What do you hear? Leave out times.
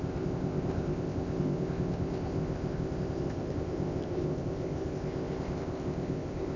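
Steady cabin noise inside a Boeing 787-9 Dreamliner at cruise altitude: an unbroken low rumble of engines and airflow.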